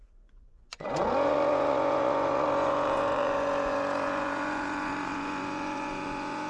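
Cordless battery-powered fluid transfer pump switching on about half a second in: a click, then its motor spins up quickly to a steady whine. It is pumping fresh oil from a bucket through hoses into the Komatsu D31 bulldozer's transmission after a filter change.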